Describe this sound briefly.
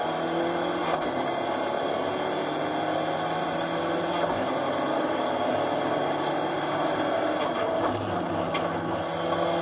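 Opel Astra OPC rally car's engine at speed, heard from inside the cabin.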